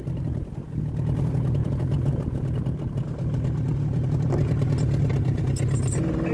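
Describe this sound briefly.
Small fishing boat's engine running steadily at low revs while a crab net is hauled aboard by hand.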